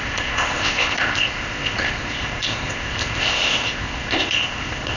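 Close-up chewing: soft, irregular mouth clicks and small crunches, with two sharper clicks about a second in and near the end.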